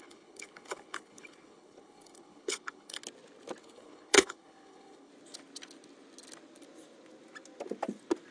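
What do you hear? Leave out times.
Small metal clicks and clinks as a hand wrench loosens the cable nuts on a Group 31 AGM battery's terminals.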